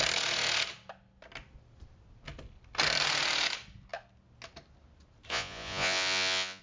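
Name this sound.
impact wrench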